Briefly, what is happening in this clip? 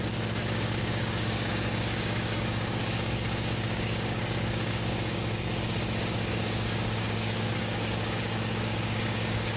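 Floatplane's piston engine and propeller running steadily in flight, a constant drone heard inside the cabin.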